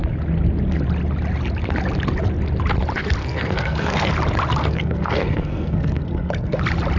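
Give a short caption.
Sea waves lapping and splashing around a camera held at the water surface, over a steady low hum.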